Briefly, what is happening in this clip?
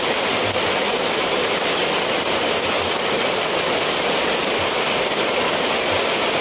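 Steady rain falling on clay-tile roofs and trees, with close raindrops ticking now and then.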